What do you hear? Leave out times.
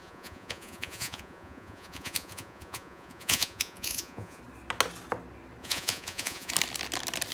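Brown kraft paper bag crinkling and rustling as hands unroll and open it.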